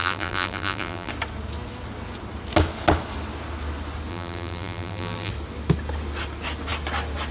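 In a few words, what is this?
bee smoker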